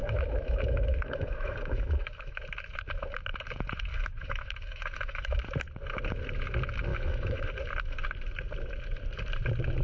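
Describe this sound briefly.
Small boat's outboard motor running steadily, with water and wind rumbling underneath.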